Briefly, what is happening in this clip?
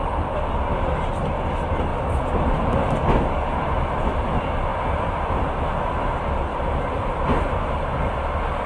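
Long-distance passenger train running, heard from inside the carriage: a steady rumble of wheels on rails with a few sharp clicks.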